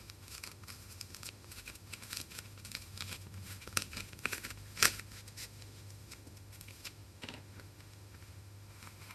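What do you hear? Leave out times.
Glitter slime and plastic pieces being handled: scattered soft clicks, crinkles and sticky tearing sounds as slime is peeled from plastic molds.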